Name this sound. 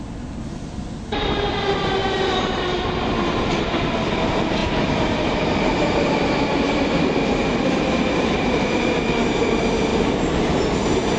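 subway train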